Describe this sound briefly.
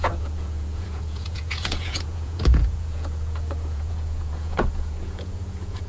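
Ball bungee cords being worked through the holes of a fabric sunshade by hand: scattered clicks, rattles and rustles over a steady low hum.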